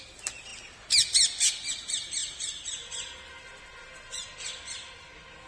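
Rose-ringed parakeets screeching: one shrill call, then a rapid run of harsh screeches from about half a second in that fade out, and another short burst near the end. The parakeets are squabbling over a nest hole.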